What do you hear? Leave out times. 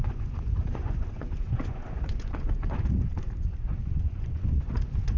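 Wind buffeting the helmet-mounted camera's microphone as a mountain bike descends a rocky dirt trail at speed, with a heavy uneven rumble. Irregular sharp clicks and rattles come from the bike jolting over rough ground.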